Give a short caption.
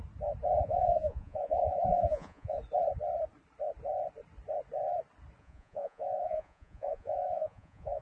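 Spotted dove cooing rapidly.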